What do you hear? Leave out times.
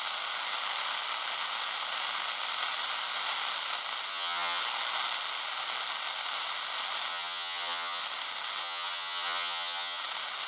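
Shortwave receiver hissing with steady static while it is tuned upward across the 14 MHz band, no station coming through.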